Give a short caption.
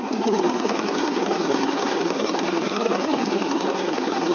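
Domestic sewing machine fitted with a side-cutter overlock foot, stitching a zigzag overlock seam at steady speed while the foot trims the fabric edge.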